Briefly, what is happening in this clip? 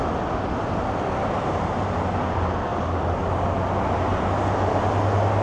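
Street ambience with road traffic: cars running along the street with a steady wash of traffic noise and a low engine hum.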